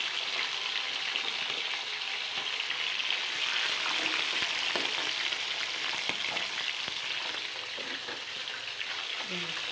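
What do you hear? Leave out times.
Whole fish frying in hot oil in a metal pan.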